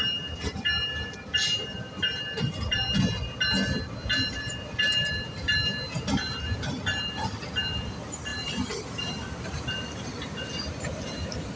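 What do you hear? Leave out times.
Diesel-hauled passenger train rolling slowly into a station platform, with a low rumble from the wheels and running gear throughout.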